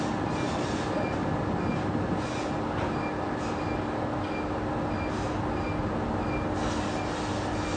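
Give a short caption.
Steady drone of a diesel-engined ship underway, heard on board: a constant low hum from the engines under rushing wind and sea noise whose hiss swells and fades irregularly.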